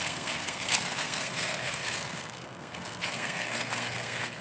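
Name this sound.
plastic gloves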